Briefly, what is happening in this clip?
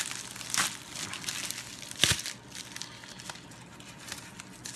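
A shipping package being torn open and unpacked by hand: the white mailer rustles and crinkles.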